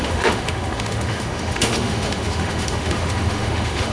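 Thick peanut sauce of a pork kare-kare bubbling in the pan, over a steady low hum, with two sharp clicks, one about half a second in and one near two seconds.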